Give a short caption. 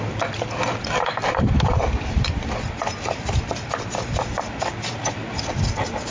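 Paintbrush bristles scrubbing a small engine's finned aluminium flywheel in a metal pan of cleaning liquid: quick rasping strokes with liquid swishing and many small clicks and clinks of metal against the pan.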